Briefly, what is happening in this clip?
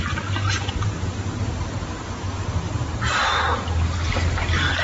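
Water in a hydrographic dipping tank sloshing and trickling faintly as hands sweep through it.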